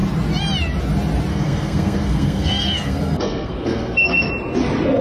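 A cat meowing twice, each call rising and then falling in pitch, about two seconds apart, over a steady low hum. Near three and a half seconds in, a short steady beep.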